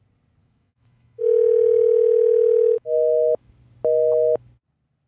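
Telephone tones heard down a phone line: one steady dial tone for about a second and a half, then two short two-tone busy-signal beeps.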